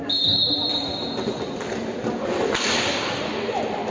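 Referee's whistle, one steady high blast of about a second and a half, signalling the restart of play in a roller hockey match. A sharp knock follows near the end, with voices echoing in the hall.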